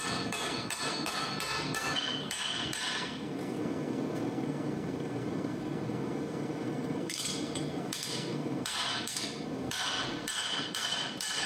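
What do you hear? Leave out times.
Hammer blows on red-hot axe steel on an anvil, with the steel ringing.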